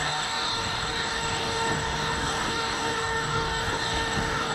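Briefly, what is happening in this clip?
Electric motor and propeller of an RMRC Penguin FPV plane, heard from the onboard camera.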